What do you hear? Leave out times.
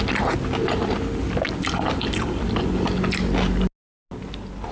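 Close-miked biting and chewing of an oblong chicken cheese burger on a soft bun with slaw and sauce.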